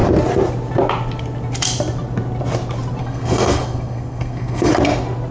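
A cardboard trading-card booster box being handled and its plastic shrink-wrap cut open: about six short scrapes and crinkles spread out over a few seconds.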